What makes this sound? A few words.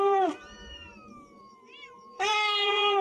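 cat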